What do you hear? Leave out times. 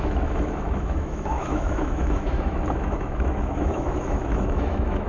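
Heavy rumbling, rushing noise picked up by a camera riding on a Traxxas Slash 4x4 RC truck as it drives over dry leaves and dirt.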